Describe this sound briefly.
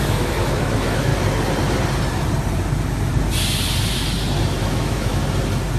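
Automatic flat-bed screen-printing machine running: a steady low hum under constant mechanical noise.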